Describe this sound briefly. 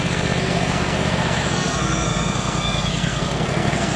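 Wood-Mizer LT35 portable sawmill's engine running steadily.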